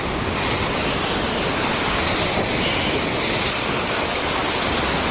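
Rough sea surf breaking and washing against the rocks of a stone jetty, with wind buffeting the microphone, in a steady rush.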